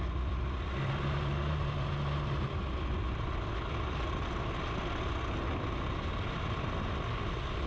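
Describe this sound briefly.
A Suzuki FZ 50 moped's small two-stroke engine runs on the move, over a steady rush of wind and road noise.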